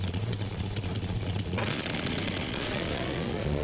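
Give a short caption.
Two Pro Stock Motorcycle drag bikes hold steady revs on the starting line.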